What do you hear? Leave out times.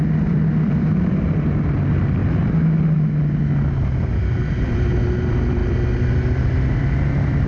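Sport motorcycle engine running at steady mid revs, heard from on board with road and air noise.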